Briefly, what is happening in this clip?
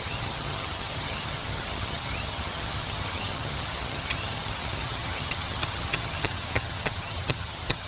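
A hammer driving a tarp peg into the ground.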